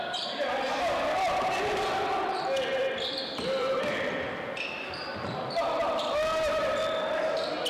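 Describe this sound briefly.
A basketball bouncing on a hardwood court, with players calling out and shouting during live play, echoing in a large gym.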